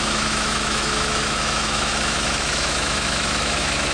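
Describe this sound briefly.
Reversible plate compactor driven by a KAMA 178F single-cylinder diesel engine, running steadily as its vibrating plate works over loose gravel: a loud, continuous knocking diesel run with the vibration of the plate on stone.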